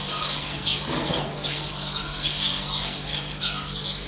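Small birds chirping, short high falling calls about twice a second, over a faint steady low hum.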